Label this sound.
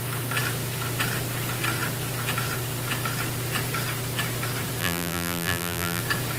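Stirling engine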